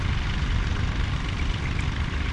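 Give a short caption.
Vintage tractor engine running steadily while pulling a plough.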